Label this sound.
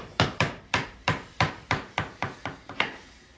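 mallet and chisel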